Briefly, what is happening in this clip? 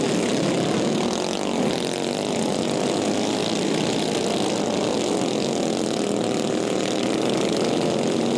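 A pack of dirt-track racing karts with small single-cylinder Predator engines running hard, several engines overlapping. Their pitches rise and fall steadily as the karts accelerate, lift for the corners and pass by.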